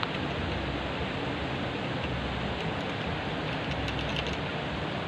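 Steady rush of flowing river water, with a few faint clicks about three and a half seconds in.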